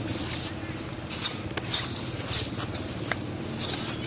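Rapid high-pitched squeaks and chirps, several a second, some rising and falling in pitch, over a steady low hum.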